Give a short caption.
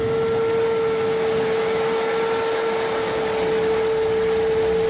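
Tractor-powered pumpkin seed harvesting machinery running with the tractor engine, a steady machine whine over the engine.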